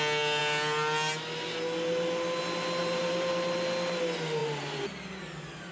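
DeWalt benchtop thickness planer's motor running with a steady whine, its cutting noise easing off about a second in as the board comes clear of the cutterhead. From about three and a half seconds in it is switched off and winds down, the whine falling in pitch and fading.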